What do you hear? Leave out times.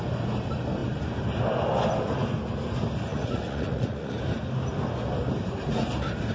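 Loaded coal hopper cars rolling past close by: a steady rumble of steel wheels on the rails, with a few short clacks.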